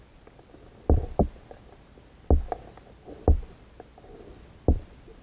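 Sharp knocks heard underwater, about five at irregular spacing, some in quick pairs, with near quiet between them.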